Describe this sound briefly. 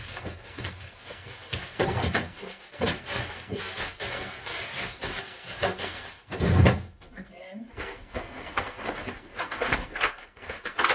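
Plastic food packaging rustling and crinkling as groceries are handled and put away.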